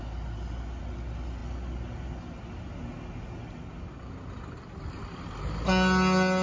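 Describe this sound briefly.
Semi-truck air horns blown in short blasts.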